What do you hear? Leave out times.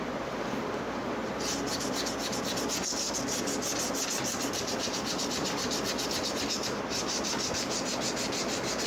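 Sandpaper rubbed by hand on a metal bracket: quick back-and-forth scratching strokes that scuff the old paint off down to bare metal.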